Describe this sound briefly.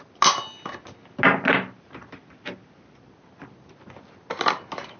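Chunks of walnut wood being set down and shifted by hand on the board inside a mould: scattered wooden knocks and clatters with quiet gaps between them.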